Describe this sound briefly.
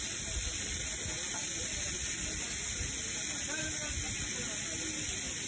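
Chicken pieces sizzling on a hot flat-top griddle: a steady, unbroken hiss.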